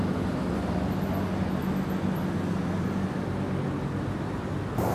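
Steady city traffic hum with a low, even drone underneath. About five seconds in it switches abruptly to a louder rushing noise.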